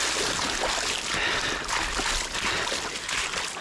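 Boots splashing and sloshing through shallow floodwater, a few uneven steps, over the steady patter of rain on the water's surface.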